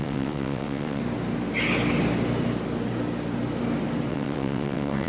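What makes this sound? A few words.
breathing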